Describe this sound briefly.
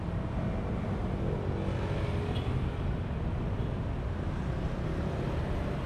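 Steady city road traffic: motorbikes, scooters and cars passing close by, a continuous rumble of small engines and tyres on asphalt.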